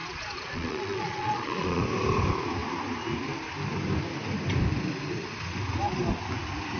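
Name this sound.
street traffic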